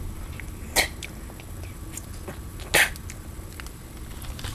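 A child making spitting noises with her mouth, short sharp hissing spits: two clear ones, about a second in and about three seconds in.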